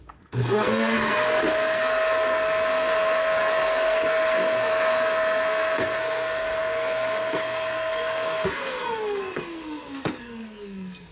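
EyeVac Pro touchless stationary vacuum, a 1400-watt canister unit, switched on by a tap of its button. Its motor spins up with a rising whine and runs steadily with a few sharp ticks, then shuts off about eight and a half seconds in and winds down with a slowly falling whine.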